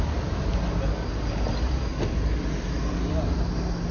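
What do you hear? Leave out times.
A car engine running at idle, a steady low hum under the murmur of voices around.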